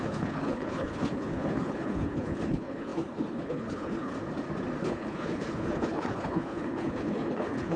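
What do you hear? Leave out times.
Hershey Electric Railway interurban train running along jointed track, with a steady rolling rumble and irregular clicks and knocks as the wheels cross rail joints.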